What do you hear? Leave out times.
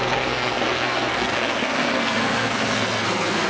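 Large helicopter flying past close overhead, a loud steady rotor and turbine noise that grows brighter as it nears.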